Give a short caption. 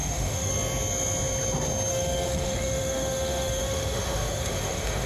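Dump trailer's electric hydraulic pump running steadily, with a constant hum, as the tipped bed is powered down.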